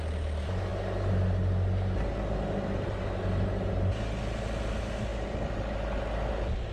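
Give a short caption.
A 4WD ute driving on dirt and gravel tracks, heard from a camera mounted on its body: a steady engine hum under tyre noise. The sound changes abruptly several times.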